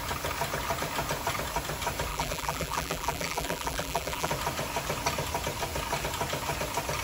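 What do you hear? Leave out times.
Jensen 75 live-steam toy engine running at speed on a good head of steam, with the belt-driven miniature workshop machines it powers. Together they make a steady, rapid mechanical clatter.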